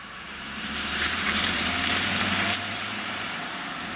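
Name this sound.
siren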